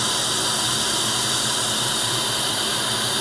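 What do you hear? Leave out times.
Dental suction tip running in the patient's mouth: a steady hiss of suction.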